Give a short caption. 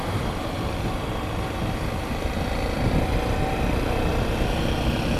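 Honda CG 160 Fan motorcycle being ridden at low speed.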